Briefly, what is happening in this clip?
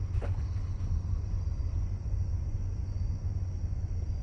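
Steady chorus of night insects over a low steady rumble, broken by a few short scrapes and light clicks as fishing gear is handled.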